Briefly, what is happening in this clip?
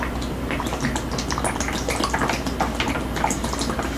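A person gulping orange juice straight from a large plastic bottle: faint, soft swallows and small liquid clicks and drips, irregular and fairly even in level.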